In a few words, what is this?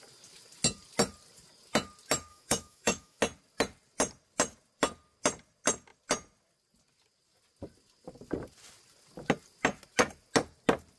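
tool strikes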